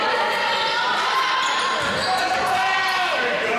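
Spectators' voices mixed with a basketball bouncing on a hardwood gym floor during play, all echoing in the gymnasium.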